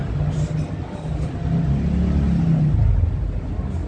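Street traffic: a motor vehicle's engine rumbles past, swelling and falling away in the middle. Two soft, brief slurps of noodles come in the first second and a half.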